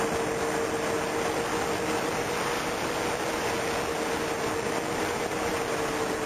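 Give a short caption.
Twin brushless electric motors and propellers of a Multiplex TwinStar II RC plane running steadily in flight, a steady whine in two pitches, heard from a camera on board under heavy wind rush over the microphone.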